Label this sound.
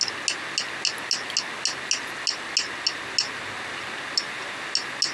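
clicking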